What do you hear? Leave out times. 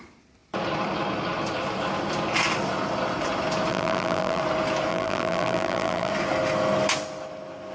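Lock forming machine running steadily, its motor and forming rollers working a galvanized sheet-metal strip into a seam.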